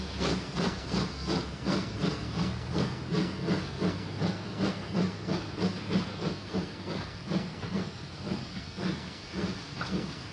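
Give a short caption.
BR Standard Class 2MT steam locomotive No. 78022 working a train of coaches away.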